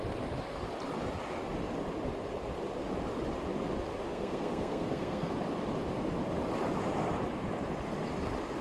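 Surf surging and washing over a rocky reef shoreline, a steady rushing of water, with wind buffeting the microphone.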